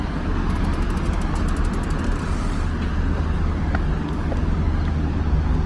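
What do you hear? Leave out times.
Street traffic noise: a steady low motor-vehicle engine rumble.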